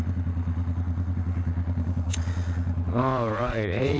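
Kawasaki Vulcan S 650 parallel-twin motorcycle engine running steadily at low revs, with an even, rapid pulse. A man's voice comes in over it in the last second.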